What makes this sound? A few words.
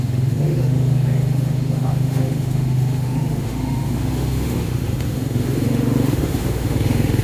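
motorcycle engine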